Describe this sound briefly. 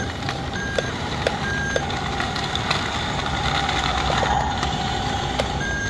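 Remote-control toy bulldozer (Yi Gong BC1046) running with a steady whine and scattered clicks.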